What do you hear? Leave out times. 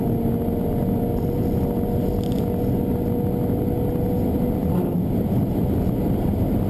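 Audi TT RS turbocharged 2.5-litre five-cylinder engine at full throttle, heard inside the cabin.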